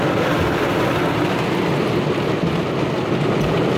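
Heavy rain falling on a car's roof and windshield, heard from inside the car as a steady, even rushing noise.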